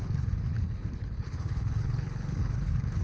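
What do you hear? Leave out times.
Motorbike engine running steadily while riding, mixed with wind noise on the microphone.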